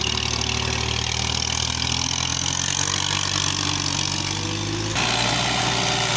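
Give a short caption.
Massey Ferguson 240 tractor's three-cylinder diesel engine running under heavy load as it pulls a fully loaded soil trolley.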